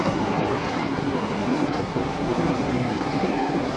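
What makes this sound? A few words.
train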